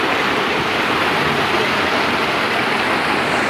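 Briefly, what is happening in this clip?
Waterfall pouring over rocks close to the microphone: a steady rush and splash of falling water.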